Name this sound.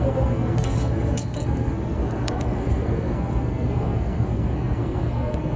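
ambience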